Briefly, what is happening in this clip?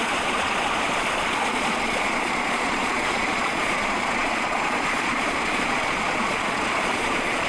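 Water fountain's waterfall running: a steady, unbroken splashing rush of falling water.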